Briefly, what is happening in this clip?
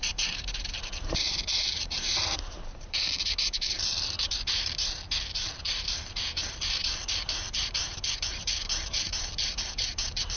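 Coloring in on a paper coloring page: a coloring tool scratching across paper in fast back-and-forth strokes, stopping briefly a few times.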